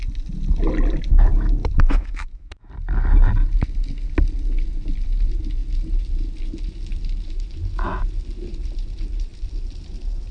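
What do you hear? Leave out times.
Underwater noise through an action-camera housing: water rushing and gurgling around a free-diving spearfisher as he swims, with a low rumble that swells and fades.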